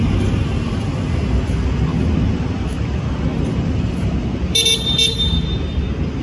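Steady low rumble of outdoor traffic, with two short vehicle-horn toots about half a second apart about four and a half seconds in.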